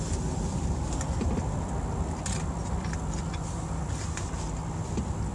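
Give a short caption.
A person chewing a mouthful of bacon cheeseburger, faint chewing with a few soft clicks over a low steady hum.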